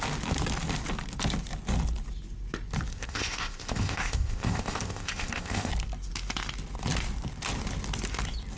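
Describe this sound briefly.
Dyed gym chalk blocks and loose chalk powder crunching and crumbling under bare hands: a dense, irregular crackle.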